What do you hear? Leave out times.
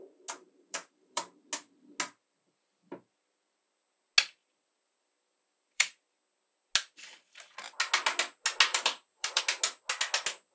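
Small metal magnetic balls snapping together, a sharp click each time.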